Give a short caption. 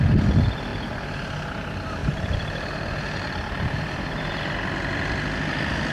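Level crossing warning bells ringing steadily while the barriers are lowered, with a few short low rumbles.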